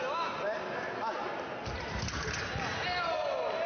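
A sabre fencing exchange: shoes squeak on the strip, then about two seconds in there is a quick flurry of stamping footwork and sharp blade clicks. Just after it comes a long shout that falls in pitch.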